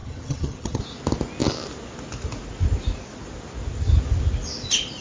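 Soft scattered clicks and low rumbles of handling noise on the microphone. About four and a half seconds in, a nightingale starts singing a short run of high chirping notes.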